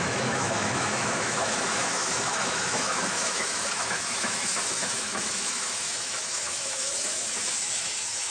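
Steam locomotive 03 2204-0, a German class 03 Pacific, running on light engine with a loud, steady hiss of steam from its open cylinder drain cocks, a few faint knocks from the wheels on the rail joints beneath it.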